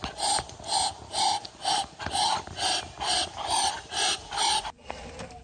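Muscovy duck hissing in a steady rhythm, about two breathy hisses a second, stopping about four and a half seconds in.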